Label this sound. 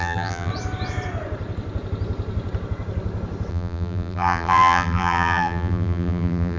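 rooster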